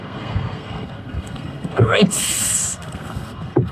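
Water sloshing around a small boat's hull as it comes alongside a moored outrigger bangka, with a sharp knock about two seconds in followed by a short splash, and another knock near the end.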